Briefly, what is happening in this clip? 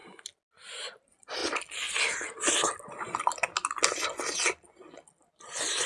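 Close, wet chewing and crunching of a person eating pig snout with rice.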